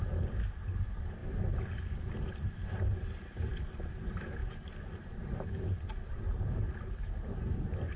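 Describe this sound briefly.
Sea kayak under way on a windy sea: wind rumbling unevenly on the camera microphone, with water lapping and splashing against the hull.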